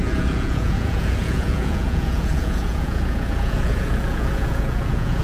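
Motor traffic on a main road: vehicle engines running close by as a steady low rumble, with road noise.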